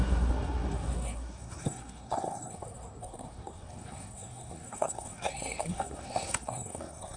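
A low rumble that fades out about a second in, then irregular soft clicks and taps from a small dachshund playing with a rubber ball on grass.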